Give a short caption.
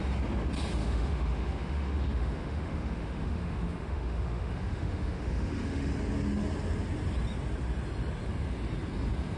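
City street traffic: a steady low rumble of passing vehicles.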